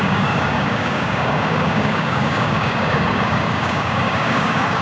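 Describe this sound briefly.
Freight train of intermodal flatcars rolling past at close range: a steady rumble of steel wheels on rail.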